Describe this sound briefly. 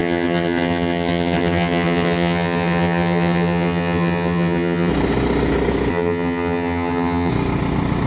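Small tractor engine running steadily at idle.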